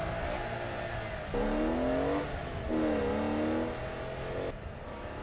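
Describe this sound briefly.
BMW E46 M3's S54 3.2-litre straight-six, heard from inside the cabin, accelerating hard through the gears. The revs climb again and again, dropping back at each gear change. It runs first with the stock intake.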